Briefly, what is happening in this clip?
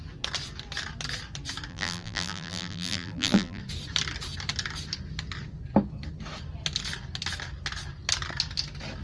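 Aerosol spray paint can hissing in short bursts, with many sharp metallic clicks and clinks as the spray cans are handled.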